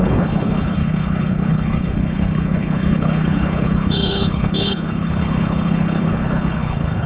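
Motorcycle engine running steadily while riding, heard from the rider's seat, with two short horn beeps about three and a half and four and a half seconds in.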